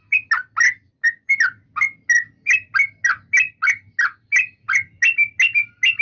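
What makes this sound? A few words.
bulbul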